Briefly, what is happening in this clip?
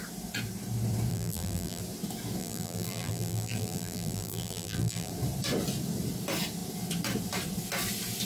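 Steel spoons scraping and clinking against stainless steel plates of raw rice in water, mixed with the crunch of hard raw rice grains being chewed, in many sharp irregular clicks.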